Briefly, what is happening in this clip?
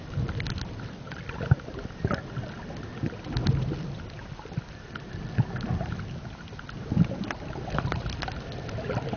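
Waves breaking over a shallow reef, heard underwater.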